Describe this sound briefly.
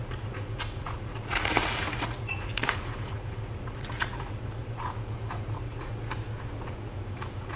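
Close-up eating sounds: chewing with scattered crisp crunches and mouth clicks as fried fish is eaten by hand, over a steady background hum.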